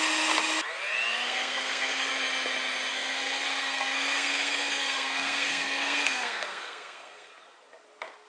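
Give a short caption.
Electric hand mixer running steadily as its beaters work mashed sweet potato and flour in a plastic bowl, with a steady motor whine.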